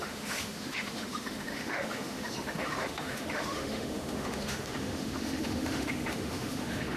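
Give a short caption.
Chickens clucking on and off, with scattered sharp small clicks and knocks.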